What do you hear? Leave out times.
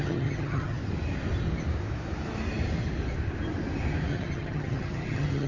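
Norfolk Southern double-stack container train rolling past close by: loud, steady rumble of its well cars' steel wheels on the rails.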